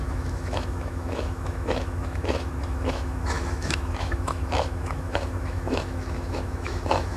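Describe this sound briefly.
Close-miked chewing and wet mouth sounds of a person eating fried instant noodles and rice, with irregular smacking clicks, over a steady low hum.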